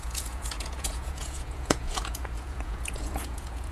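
Light handling noise from a clear plastic deli cup of moss: scattered faint clicks and rustles, with one sharper click about two seconds in.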